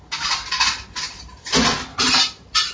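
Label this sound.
surgical instruments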